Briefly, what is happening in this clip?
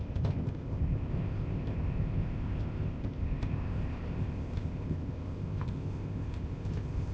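Farm tractor engine running steadily as the tractor drives along.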